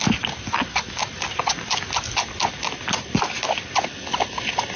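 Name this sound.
cat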